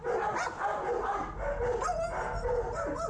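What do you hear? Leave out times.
Dogs barking and yelping continuously, their calls overlapping.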